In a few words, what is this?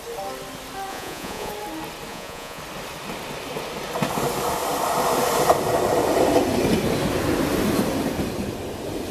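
train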